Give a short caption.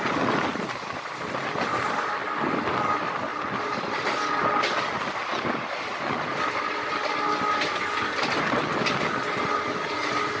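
Indian Railways passenger coach running along the track, heard from its open doorway: a steady rumble of wheels on rails with clicks over the rail joints. A high steady tone comes and goes several times through it.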